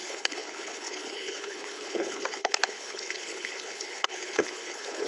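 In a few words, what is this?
ticks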